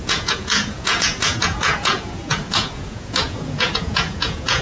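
Chalk writing on a chalkboard: a quick, irregular run of short taps and scratches as each stroke of the characters is made.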